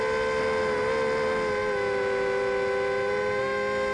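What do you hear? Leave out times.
Multirotor drone's motors and propellers whining close to the onboard microphone.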